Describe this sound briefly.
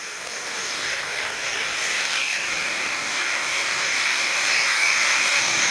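Lesli Future Class category 1 firework fountain burning: a hiss that grows steadily louder.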